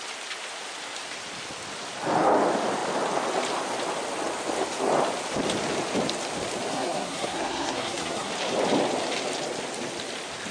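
Graupel (soft hail) falling with a steady fine patter of pellets. A roll of thunder starts suddenly about two seconds in and rumbles on, swelling twice more before easing off.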